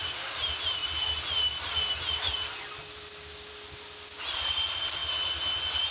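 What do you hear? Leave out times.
Sliding table saw running while ash balusters are cut.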